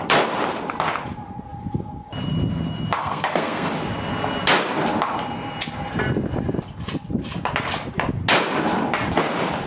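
Gunfire on a shooting range: a run of sharp reports at irregular intervals, a handful of loud ones with many fainter ones in between, too many for one bolt-action rifle, so other shooters' guns are heard as well.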